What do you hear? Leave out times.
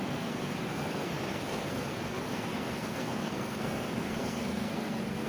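Flour mill machinery running steadily: a loud, even noise with a constant hum in it.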